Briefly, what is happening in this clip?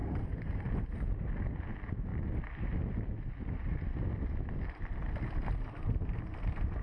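Wind buffeting the microphone of a camera on a mountain bike in motion, over tyres crunching on a loose, stony dirt trail and the bike rattling with many small knocks as it rolls over the rough ground.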